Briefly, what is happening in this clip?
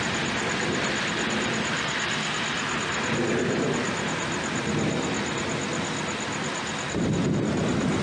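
Thunder rumbling over a steady hiss of rain.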